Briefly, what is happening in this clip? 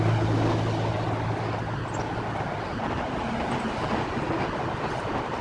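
Steady roar of interstate highway traffic heard through the woods, an even rush of tyres and engines.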